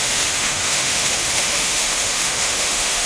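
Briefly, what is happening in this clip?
Steady rushing and splashing of rainwater runoff cascading down a rock wall onto the roadside as a small waterfall.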